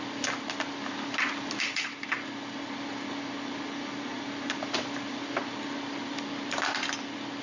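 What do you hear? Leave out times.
Scattered light taps, clicks and scratches of a kitten's paws and claws and a stylus on a plastic graphics tablet, coming in short flurries over a steady low hum.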